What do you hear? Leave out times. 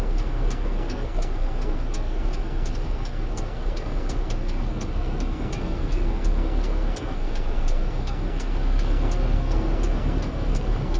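Steady low rumble inside a Honda Odyssey minivan driving slowly through a flooded street.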